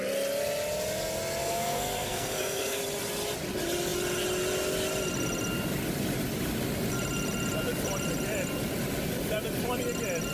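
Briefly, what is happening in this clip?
High-performance car engines accelerating hard on the highway, revs climbing in long pulls.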